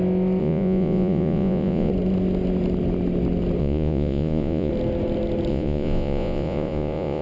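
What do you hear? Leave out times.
Toyota AE86's engine heard from inside the cabin while driven hard on track, its pitch rising and falling through the corners, with a few sudden pitch steps as it shifts or lifts.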